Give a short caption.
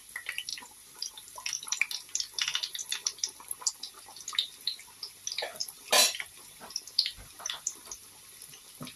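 Vegetable pithas deep-frying in hot oil, with the oil crackling and popping.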